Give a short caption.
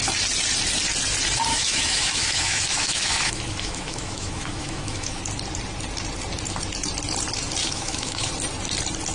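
Stuffed capsicums frying in oil in a kadhai.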